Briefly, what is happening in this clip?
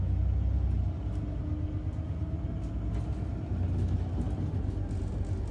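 Steady low rumble of a moving road vehicle, with faint whining tones that slowly rise and fall in pitch.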